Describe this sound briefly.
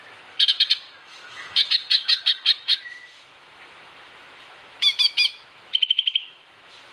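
Male cucak ijo (greater green leafbird) singing in bursts: sharp chirps, short gliding whistles and rapid trills of clipped notes.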